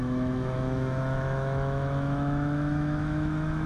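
2018 Triumph Street Triple R 765's inline-three engine with a Yoshimura exhaust, pulling under steady throttle, its pitch rising slowly and evenly as the revs build.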